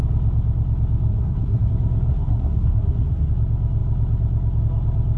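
Subaru GC8 Impreza's freshly rebuilt flat-four boxer engine idling steadily with an even low pulse.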